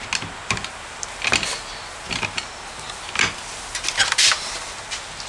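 Scattered light clicks and knocks of a plastic-bodied bar clamp and wood being handled and adjusted on a workbench, with one sharper click about three and a half seconds in.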